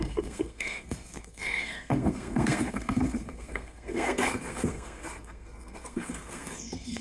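Cardboard boxes and plastic-wrapped trays being handled and moved: irregular rustles, scrapes and knocks close to the microphone.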